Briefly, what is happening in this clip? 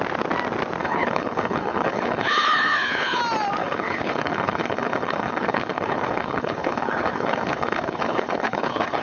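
Tige RZR tow boat running steadily at skiing speed, its engine mixed with wind on the microphone and the rush of water.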